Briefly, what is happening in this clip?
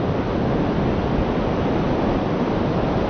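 Surf washing onto a beach, a steady unbroken wash of noise, with wind on the microphone.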